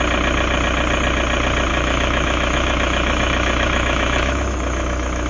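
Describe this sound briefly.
2002 Volkswagen Jetta TDI's 1.9-litre four-cylinder turbodiesel idling.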